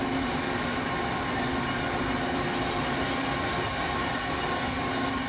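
A heavy vehicle running steadily, a dense rumbling noise with a low hum under it.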